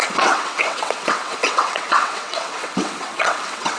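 Irregular soft taps and thumps of several people's feet landing on exercise mats during mountain climbers, a few per second.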